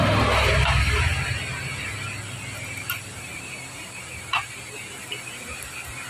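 A short rustling handling noise at the start, then a few small metallic clicks: a cutting bit being set into the boring head of a cylinder boring machine with a hex key. The two clearest clicks come about a second and a half apart.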